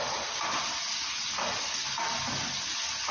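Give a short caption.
Beef pieces sizzling in a frying pan with a steady hiss.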